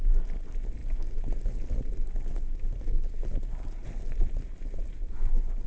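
Wind rushing over the microphone, with the rumble and rattle of a mountain bike rolling over a gravel trail.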